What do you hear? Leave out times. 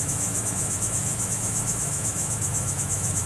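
Steady, continuous high-pitched insect chorus.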